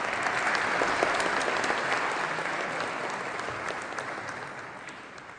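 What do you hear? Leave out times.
Audience applauding.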